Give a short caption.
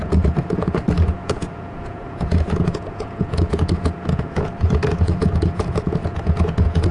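Typing on a computer keyboard: rapid runs of key clicks.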